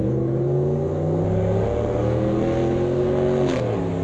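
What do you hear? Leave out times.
The 5.7-litre Hemi V8 of a 2020 Ram 1500, heard from the tailgate through a muffler-and-resonator-delete exhaust, accelerating hard.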